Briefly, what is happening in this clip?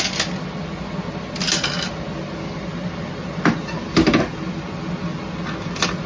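Scattered sharp clicks and knocks of hands handling a plastic boombox case during reassembly, about seven in all.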